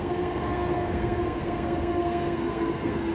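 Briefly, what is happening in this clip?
Mumbai suburban electric multiple-unit (EMU) local train running past: a steady rumble of wheels on the rails, with a whine from its electric traction motors that slowly falls in pitch as the coaches go by.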